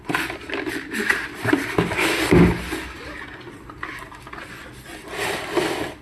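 Cardboard product box being handled and its lid lifted open: rustling and scraping of cardboard, with one sharp knock about two and a half seconds in.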